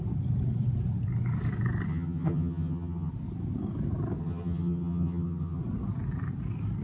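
Domestic cat purring very loudly and steadily, right up against the microphone.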